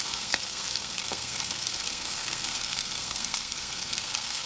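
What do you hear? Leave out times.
Chicken strips, onions and bell peppers sizzling in a stainless steel skillet, stirred with metal tongs that clack against the pan several times.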